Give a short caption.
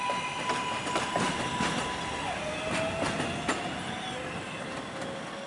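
R188 subway train running away along elevated track.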